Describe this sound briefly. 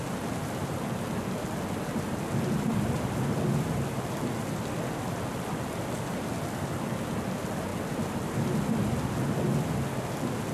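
Steady rain falling.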